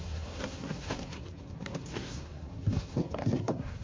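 Thin plastic bagging crinkling and rustling as a gloved hand rummages through bagged floral foam bricks, with a burst of louder crackling about three seconds in.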